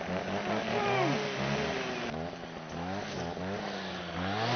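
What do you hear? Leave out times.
Petrol brush cutter engine revving up and down over and over as it cuts grass, with clicks over the engine sound.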